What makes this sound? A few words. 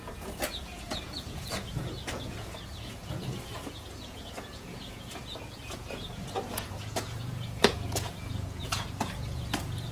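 water tap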